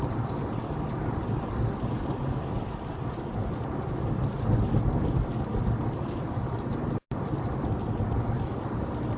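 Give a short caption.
Steady low rumble of tyre and road noise inside a small car driving on a wet motorway, with rain hitting the windscreen.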